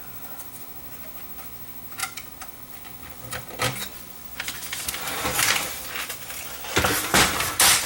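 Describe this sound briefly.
Scattered clicks, knocks and short scrapes of hands working on a cassette deck and its parts, with a faint steady hum underneath.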